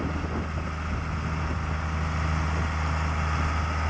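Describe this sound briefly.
A New Holland 8970 tractor's Ford 7.5-litre six-cylinder turbo diesel running steadily as the tractor drives.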